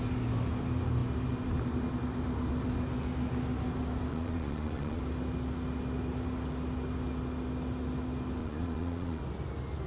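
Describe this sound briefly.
City bus engine and drivetrain heard from inside the passenger cabin, running with a steady low rumble.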